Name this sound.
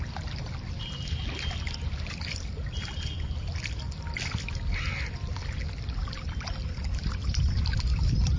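wind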